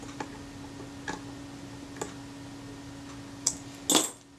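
Small metal camera parts being handled on a workbench: a few faint, scattered clicks, then a louder click and a short clatter about four seconds in. A steady low hum runs underneath.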